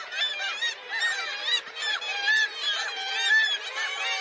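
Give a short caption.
A colony of black-legged kittiwakes calling, many overlapping rising-and-falling calls at once.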